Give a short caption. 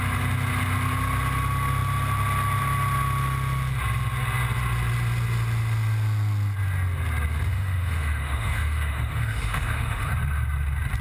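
Motorcycle engine running at road speed, heard from an onboard camera with wind noise over it. The engine note rises and falls in steps a few times.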